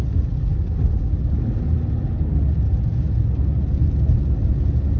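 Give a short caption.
Inside a car.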